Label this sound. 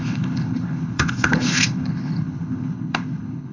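computer keyboard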